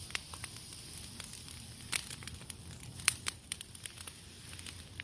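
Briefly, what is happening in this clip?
Brush-pile fire of freshly cut green branches and leaves burning, with scattered sharp crackles and pops.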